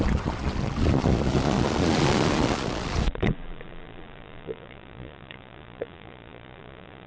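Small waves washing onto a sandy beach, with wind buffeting the microphone. About three seconds in there is a loud knock, then an abrupt change to a much quieter, muffled underwater hiss with a few faint ticks.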